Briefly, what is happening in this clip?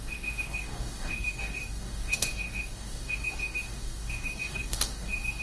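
Google's browser timer alarm beeping faintly.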